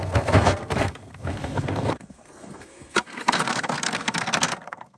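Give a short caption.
Cattle feed cubes poured from a bucket into a feed trough, clattering and scraping in bursts.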